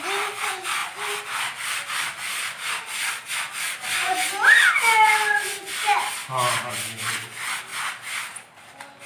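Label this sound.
scrubbing brush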